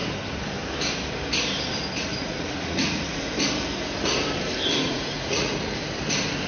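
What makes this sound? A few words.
footsteps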